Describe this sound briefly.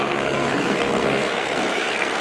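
Engines of several side-by-side UTV race cars revving as they race around the track, with overlapping engine notes rising and falling in pitch.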